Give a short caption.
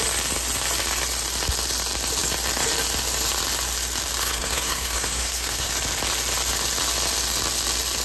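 Seasoned chicken tenders frying in hot olive oil in a pan.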